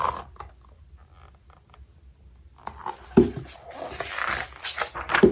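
A hardcover picture book being handled and its page turned: paper rustling with a couple of soft thumps, starting after about three seconds of near quiet.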